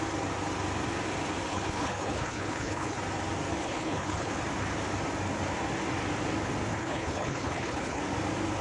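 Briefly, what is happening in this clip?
A machine or engine running steadily with a low hum, without a break or change.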